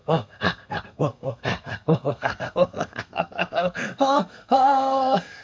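A man's rhythmic chanted laughter, short breathy 'ho' and 'ha' bursts about four to five a second, imitating a steam locomotive's chugging. About four seconds in comes one held vocal hoot lasting about half a second, before the chugging laughter resumes.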